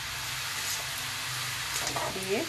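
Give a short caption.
Chopped ash gourd frying in hot oil in a metal kadai, sizzling steadily, while a metal spatula scrapes and stirs against the pan in repeated bursts.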